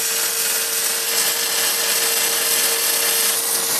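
Wire-feed (MIG) welding arc crackling and sizzling steadily as a bead is laid along a steel door's flat-bar seam.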